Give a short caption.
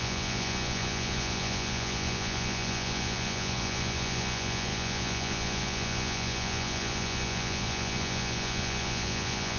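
A loud, steady mechanical hum with hiss, unchanging throughout, with several constant pitched tones running through it.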